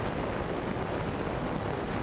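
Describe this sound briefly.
Steady loud rush of airflow over a wing-tip camera on a radio-controlled A-10 model jet in flight, with the model's electric ducted fans running underneath.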